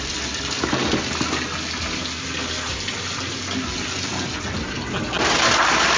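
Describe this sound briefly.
Garden hose running water into a giant toilet bowl, a steady splashing pour as the bowl fills.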